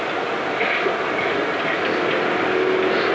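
Steady rushing background noise, with a faint steady hum that comes in about two seconds in.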